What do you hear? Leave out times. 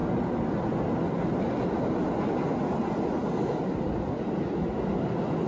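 R68 subway train approaching through the tunnel and pulling into the station.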